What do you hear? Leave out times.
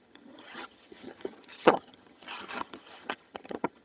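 Handling noise.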